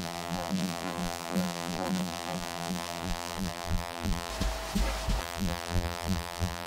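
Soft, irregular taps and light rustles of hands folding and pressing a cloth pocket square flat on a wooden tabletop, two or three small knocks a second, over a faint steady hum.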